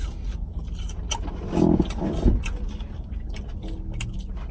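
Someone eating fast food in a car: scattered crunching and small clicks of chewing, with a short hum about one and a half seconds in, over a low steady rumble in the car's cabin.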